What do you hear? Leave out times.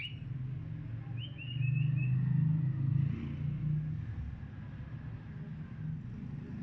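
Cockatiels chirping: bursts of quick, repeated short chirps, with a few short held whistled notes between them, over a steady low background rumble.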